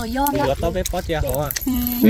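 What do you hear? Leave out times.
People talking.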